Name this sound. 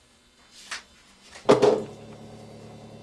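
electrical hum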